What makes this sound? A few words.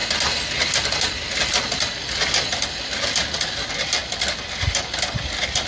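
model engine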